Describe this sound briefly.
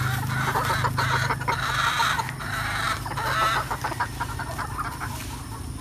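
Gamecocks crowing.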